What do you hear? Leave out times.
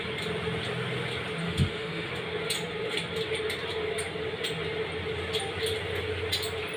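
Close-up eating sounds from a meal of rice and curry: chewing and small scattered clicks of food and utensils on a plate, over a steady low hum.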